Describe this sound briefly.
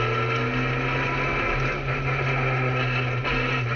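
Peugeot 208 R2 rally car's 1.6-litre four-cylinder engine running hard, heard from inside the stripped cabin, with a few brief breaks where the pitch shifts.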